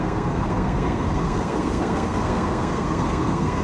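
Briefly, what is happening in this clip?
New York City Subway R68 train running on the rails: a steady, loud rumble of wheels and track.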